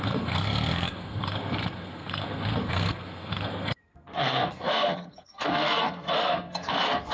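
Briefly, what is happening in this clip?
Tractor engine running steadily.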